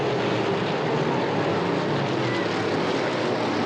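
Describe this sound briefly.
A pack of dirt-track race cars running laps, several engines sounding at once, their pitch repeatedly rising and falling as the cars pass and come off the turns.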